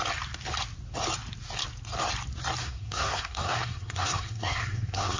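Raw prawns being mixed with spice powders and salt in a bowl: a run of soft, short wet strokes, about two or three a second, with one sharper click about one and a half seconds in.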